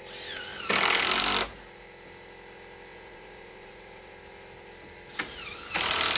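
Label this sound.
impact driver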